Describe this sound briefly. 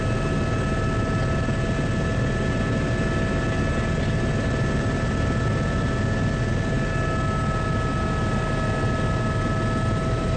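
Helicopter in flight heard from inside the cabin: a loud, steady rotor and engine drone with several constant whining tones over it.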